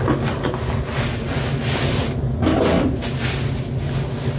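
A cardboard product box being opened and handled: a couple of sharp clicks from the flaps just after the start, then a louder scraping rustle about three seconds in as a glass oil bottle is slid out of the cardboard.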